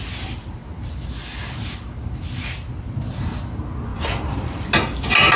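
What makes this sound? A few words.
brush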